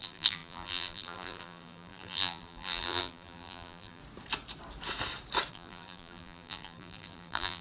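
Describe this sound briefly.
Close-miked eating sounds: chewing, biting and wet mouth clicks and smacks.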